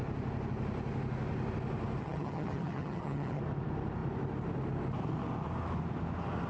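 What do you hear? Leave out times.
Yamaha XSR700's 689 cc parallel-twin engine idling steadily, heard close to the exhaust.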